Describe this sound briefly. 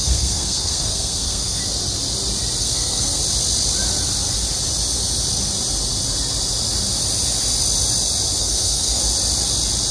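Steady insect chorus: a continuous shrill high trill of many calling insects.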